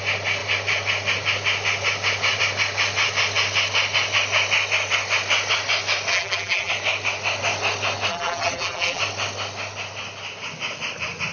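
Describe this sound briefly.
Simulated steam-locomotive chuffing from a MyLocoSound sound card in a battery-powered, radio-controlled garden-railway saddle tank.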